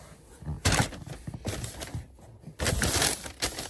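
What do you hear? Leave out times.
Clicks, knocks and scrapes of tools and metal parts as a car's blower motor fan is bolted back into place under the dashboard.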